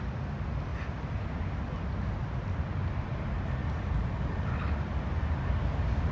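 Steady outdoor ambience: a low rumble with a hiss over it, like wind on the microphone or distant city traffic, with no clear single event.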